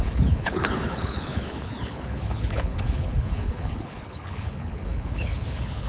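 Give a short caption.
Many small birds chirping in short, repeated high calls throughout, over a steady low rumble of outdoor street ambience, with a few scattered clicks.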